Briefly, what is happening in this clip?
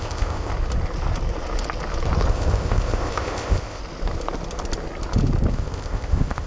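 Wind buffeting the microphone of a camera riding on a moving mountain bike, a heavy steady rumble, with scattered clicks and rattles from the tyres and bike over the dirt trail.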